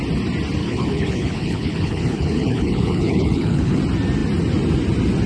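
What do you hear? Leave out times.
Ocean surf breaking on a rocky beach: a steady, low rush of waves.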